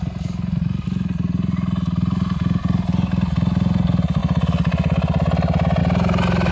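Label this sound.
motorcycle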